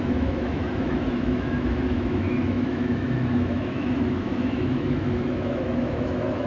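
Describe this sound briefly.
Steady low mechanical hum holding two even tones over a constant rushing background noise.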